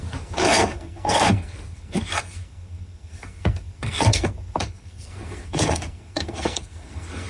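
Irregular handling noise: a string of short clicks, knocks and scrapes at uneven intervals. The loudest come about a half and one and a half seconds in, again near the middle, and about five and a half seconds in.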